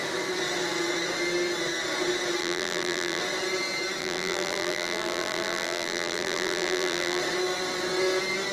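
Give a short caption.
Onboard sound of a superkart's two-stroke racing engine running hard at high revs, its pitch rising and falling steadily as the kart accelerates down straights and slows for corners.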